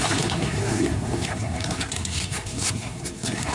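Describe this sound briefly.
Hands squelching and splashing through shallow mud and water, a run of small irregular wet slaps and drips.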